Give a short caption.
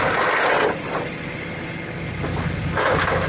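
Heavy flatbed tow truck's engine idling with a steady low rumble.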